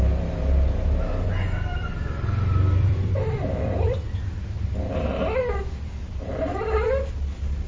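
Cat yowling during mating: a series of about four drawn-out, rising-and-falling calls from about three seconds in, over a low steady hum.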